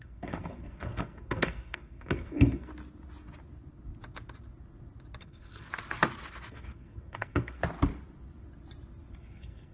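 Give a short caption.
A cardboard retail box being handled and its sticker seal cut open with a folding pocket knife: scattered clicks and knocks.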